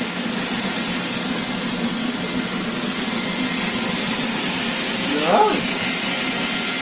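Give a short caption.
Vorwerk robot vacuum running on carpet: a steady whirr and hiss from its suction fan and brushes, with a low hum.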